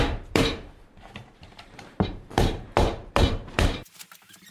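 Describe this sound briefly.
Hands brushing sawdust off a sawn timber beam.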